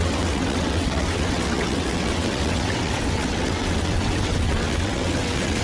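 Steady splashing hiss of ground-level fountain jets spraying onto wet paving, with a low rumble underneath.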